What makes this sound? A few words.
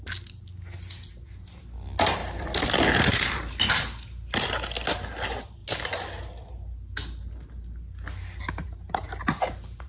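handling noise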